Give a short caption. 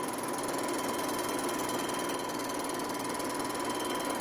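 Metal-cutting machine tool running steadily with a steady whine, its bit facing off the gasket surface of a Harley-Davidson Sportster engine part. The bit is dull and leaves a torn finish.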